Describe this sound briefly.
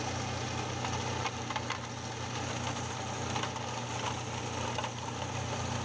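John Deere tractor running steadily while its PTO-driven flail mulcher shreds olive pruning branches, with the crackle and splintering of wood being chopped over the engine and rotor.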